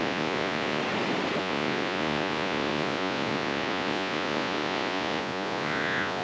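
Ocean surf breaking on the beach, a steady rushing wash of waves. Near the end a few brief high voice sounds cut through it.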